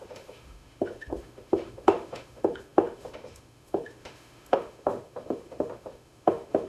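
Dry-erase marker tapping and stroking on a whiteboard as electron dots and chlorine symbols are drawn: quick, irregular taps, several a second.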